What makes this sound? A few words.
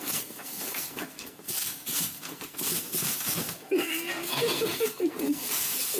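plastic bag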